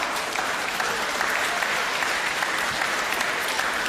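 Spectators in a sports hall applauding steadily at the end of a table tennis rally.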